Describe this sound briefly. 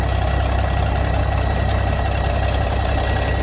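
Cummins Big Cam 350 diesel of a 1985 Freightliner cabover running at low speed as the truck rolls slowly forward: a steady, deep engine drone. A thin, steady high whine sits over it.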